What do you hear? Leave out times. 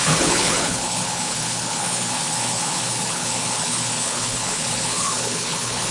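Steady machine hum of a Maxcut M1100 vertical machining centre.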